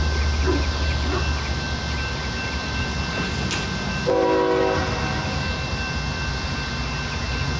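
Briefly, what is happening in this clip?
Air horn of an approaching BNSF freight locomotive.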